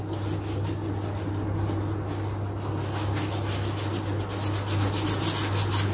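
Paintbrush scrubbing black paint onto paper in many quick, faint strokes, which come thicker in the second half, over a steady low hum.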